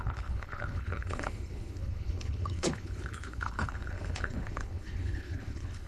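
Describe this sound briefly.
Scattered light clinks and taps of dishes being handled.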